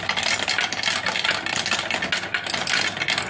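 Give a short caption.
Marbles rolling and clattering down a toy marble-run track: a dense, continuous rattle of rapid small clicks, with a few brief lulls.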